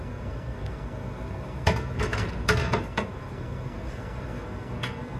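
Metal spoon clinking against a ceramic plate: a quick run of clicks about one and a half to two and a half seconds in, and one more about four and a half seconds in, over a steady low hum.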